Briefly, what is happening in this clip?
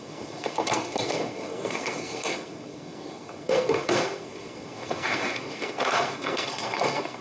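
Plastic-and-metal clicks and knocks of a Ninja Foodi 3-in-1 toaster, grill and panini press being handled as its grill and panini press section is lifted and the press is opened by its handle.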